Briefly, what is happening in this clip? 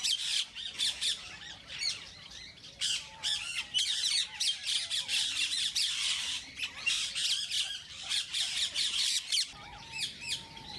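A flock of rose-ringed parakeets (Indian ringnecks) screeching in rapid, harsh, overlapping squawks.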